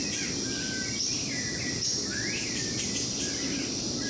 Vila Santos, São Paulo - State of São Paulo, Brazil - Trilha das Figueiras - i
In the initial hiking path one can hear the antrophony felt at the place as well the variety of birds inhabiting the place.
São Paulo - SP, Brazil